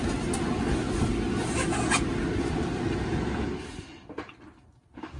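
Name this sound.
air blower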